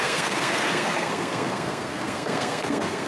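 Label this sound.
ocean waves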